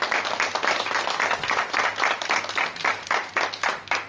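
Applause from a small group of people, the claps quick and distinct, thinning out and fading near the end.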